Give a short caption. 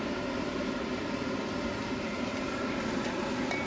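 Steady mechanical hum with a constant low tone over a hiss.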